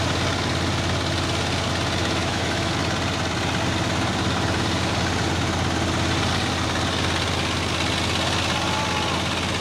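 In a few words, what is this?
truck engine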